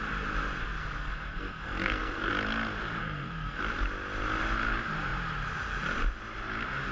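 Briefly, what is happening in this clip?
Motocross dirt bike engine under race riding, heard from the rider's helmet camera. It revs up and drops back over and over as the rider shifts and throttles through the track.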